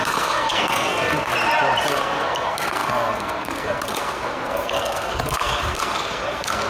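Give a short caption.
Pickleball paddles hitting a plastic pickleball in rallies: a series of sharp pops at irregular intervals, over indistinct voices from the surrounding courts.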